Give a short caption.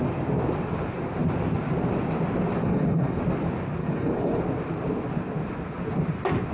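Thunder.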